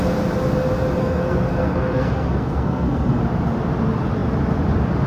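MTR M-Train electric multiple unit running into the platform, a steady rumble of wheels and traction gear heard through the platform screen doors, with a steady whine that stops about two seconds in.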